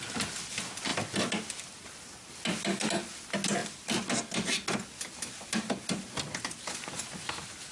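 Hand tools working on the copper header of an HVAC radiator coil: irregular sharp metallic clicks and clinks as the copper is cut and worked loose.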